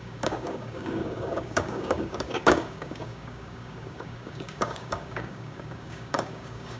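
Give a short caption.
Beagle puppy working a plastic Trixie Activity Poker Box puzzle, its nose and mouth knocking and scraping the plastic box and tray in irregular clicks and taps.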